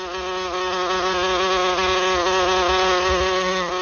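A steady, fixed-pitch electrical buzz with many overtones, which swells in at the start and fades away near the end.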